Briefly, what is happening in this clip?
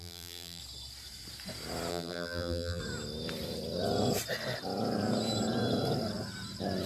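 Dogs growling.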